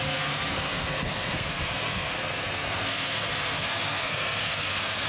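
Engine of a small fixed-wing aircraft flying overhead, a steady drone.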